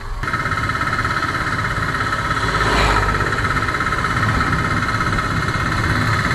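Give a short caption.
Motorcycle engine running under way, with road and wind rumble and a steady high buzz on top.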